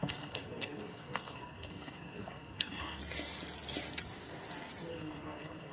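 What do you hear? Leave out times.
A person eating steamed momo dumplings by hand: faint chewing and wet mouth clicks, with a few sharper clicks.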